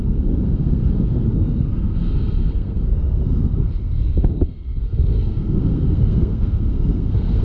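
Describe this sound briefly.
Wind buffeting an action camera's microphone in a paraglider's airflow during flight.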